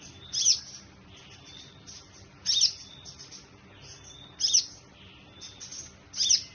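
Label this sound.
sunbird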